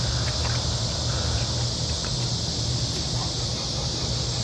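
Steady high-pitched chorus of insects singing outdoors, with a low steady hum underneath.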